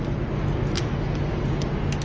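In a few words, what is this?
puff pastry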